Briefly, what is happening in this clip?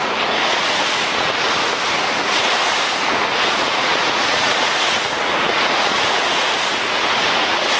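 Ocean surf breaking on a sandy beach: a steady, unbroken hiss of waves.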